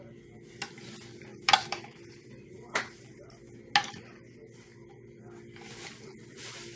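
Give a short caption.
A metal fork mixing mayonnaise-dressed shredded cabbage in a dish.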